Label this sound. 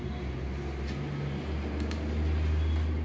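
footsteps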